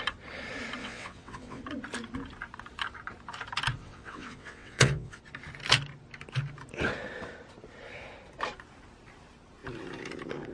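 Handling of a plastic toy tow truck and a die-cast model car as the car is lifted and hooked back onto the tow hitch: scattered light plastic clicks and knocks, with some soft rubbing.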